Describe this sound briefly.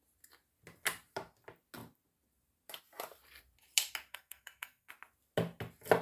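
Hands handling plastic toy kitchen pieces: scattered light clicks and knocks, with a louder cluster of taps as a toy knife cuts a play-food pineapple in two.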